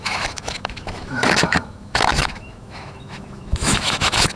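Irregular scraping and rustling handling noises close to the microphone, in four bouts, the sharpest about a second and a half and two seconds in.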